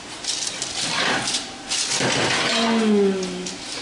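Metal baking sheet of cookies being pulled out of the oven across its wire rack, scraping and clanking, with a sharper clank about two seconds in and a short falling squeal after it.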